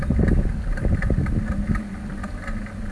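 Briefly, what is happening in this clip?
Riding noise of a bicycle along paved and brick walkways: a steady low rumble with many small rattles and clicks.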